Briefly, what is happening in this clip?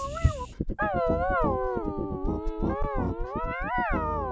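Multi-tracked a cappella voices singing a wordless progressive-metal line that slides continuously up and down in pitch, over a low vocal rhythm pulsing underneath.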